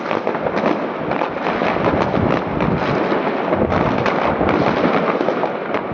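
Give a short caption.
Many fireworks and firecrackers going off at once, a dense continuous crackle of overlapping bangs with no pause.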